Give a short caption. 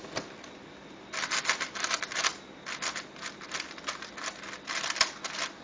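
A MF8 mini DaYan 4x4 plastic speed cube being turned fast by hand: its layers click and clack in rapid runs of turns with short pauses between. The cube is an unmodified factory sample, not broken in.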